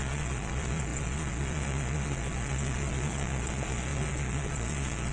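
Steady low electrical hum with a constant even hiss from running machinery, unchanging throughout, with a few faint high ticks.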